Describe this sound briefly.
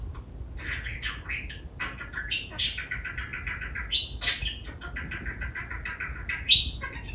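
Budgerigar chattering and warbling in a continuous stream of twittering notes and quick sharp clicks, the running chatter of a talking budgie.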